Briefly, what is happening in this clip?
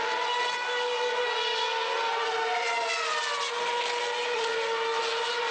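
Open-wheel racing cars' V8 engines screaming continuously around the circuit, several at once, their pitch sweeping down and up as cars brake, shift and pass, over a steady high engine drone.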